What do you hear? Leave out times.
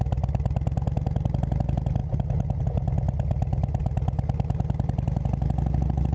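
2006 Harley-Davidson Road King Classic's Twin Cam 88 V-twin running at low speed through aftermarket Cycle Shack exhaust pipes, a steady pulsing exhaust note.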